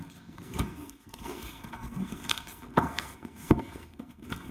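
A cardboard delivery box being cut open and handled by hand: irregular scraping, clicking and rustling of cardboard and packing, with a few sharper knocks.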